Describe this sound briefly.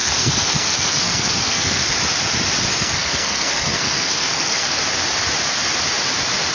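Small waterfall pouring over a rock ledge and splashing onto the rocks and pool below: a steady rush of falling water.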